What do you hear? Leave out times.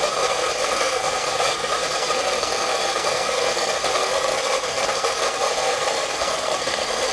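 Battery-powered tin Cragstan Mountain Cable Car toy running along its string cable.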